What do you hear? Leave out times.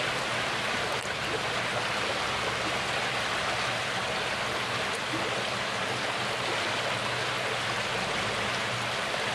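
Shallow water lapping and trickling over a pebble bed: a steady wash of water noise with a few small ticks of moving stones or droplets.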